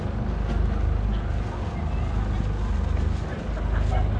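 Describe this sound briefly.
Outdoor crowd ambience: faint voices of people walking and chatting now and then, over a steady low rumble.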